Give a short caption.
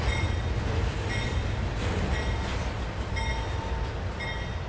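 Double-stack intermodal container cars of a long freight train rolling past at close range: a steady heavy rumble of wheels on rail.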